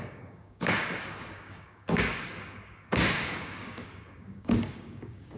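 Latches on a hard plastic rifle case snapping open one after another: four sharp clacks spaced about a second apart, each fading quickly.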